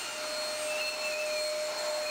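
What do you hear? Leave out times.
Upright vacuum cleaner running on carpet: a steady motor whine over an even rush of air.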